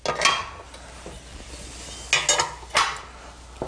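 Metal legs of a clay-target trap frame being dropped into their tube sockets: a few metallic clanks and clinks, about half a second in, around two and a half seconds, and again at three seconds.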